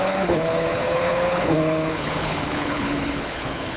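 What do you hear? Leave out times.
BMW S1000RR's 1000 cc engine pulling through the gears as the bike accelerates.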